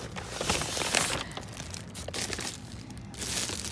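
Paper shopping and gift bags crinkling and rustling as they are handled and shifted about, loudest about a second in and again near the end.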